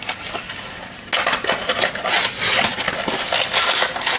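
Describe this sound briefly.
Packaging being opened by hand.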